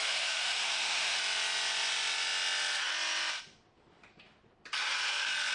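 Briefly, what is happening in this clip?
Electric paint sprayer (paint gun) running in three bursts, a steady motor whine under a loud hiss, starting and stopping as the trigger is pulled and released while paint goes onto the walls.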